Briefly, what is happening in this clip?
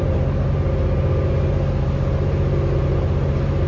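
Interior sound of a 2007 New Flyer D40LFR transit bus under way: its Cummins ISL inline-six diesel and Allison B400R automatic transmission running with a steady drone.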